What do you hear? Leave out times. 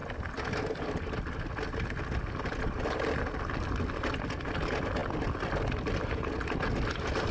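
E-mountain bike riding over a rough, wet trail: tyres rolling and crunching over stones, with constant small rattles and knocks from the bike and a low rumble of wind on the microphone.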